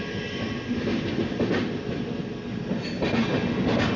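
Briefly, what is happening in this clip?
Passenger express train running on the track, with a steady rumble and the clickety-clack of wheels over rail joints.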